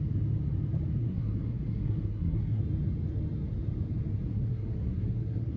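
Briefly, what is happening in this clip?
Airliner cabin noise on approach heard from a window seat beside the engine: the steady low rumble of the jet engines and rushing air, unchanging throughout.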